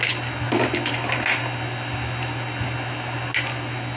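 Small sharp clicks and taps of an iPhone 5S being handled and pressed at its bottom edge: a quick cluster in the first second and a half and one more about three and a half seconds in, over a steady low hum.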